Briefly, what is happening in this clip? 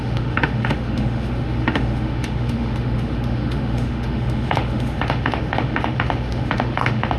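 Black pepper being shaken from its container onto raw beef neck bones.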